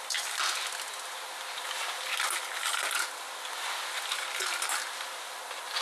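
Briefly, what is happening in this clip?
Hulled strawberries being put by hand into a stainless steel bowl: soft knocks, light clicks and rustling.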